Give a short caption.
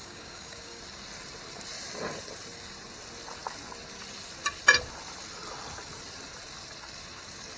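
Marinated skirt steaks sizzling faintly and steadily on a grill mat over a gas grill.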